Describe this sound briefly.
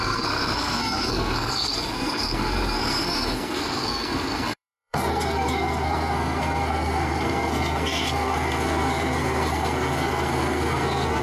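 Heavy diesel construction machinery running steadily under load.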